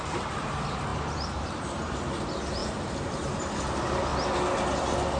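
A steady low mechanical hum, with small birds chirping briefly now and then above it.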